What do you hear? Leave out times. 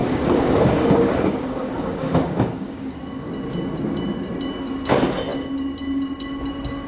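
Old electric-bell level crossing warning bell ringing steadily in rapid, even strokes.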